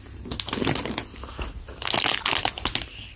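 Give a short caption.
Plastic bag of Dubble Bubble gum balls crinkling as it is handled, in three spells of crackling.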